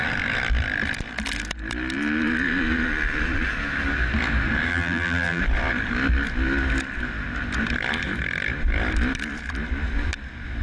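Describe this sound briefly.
Motocross bike engine revving up and down under race load, heard from a camera mounted on the bike, with heavy low wind rumble on the microphone and scattered knocks from the rough dirt track.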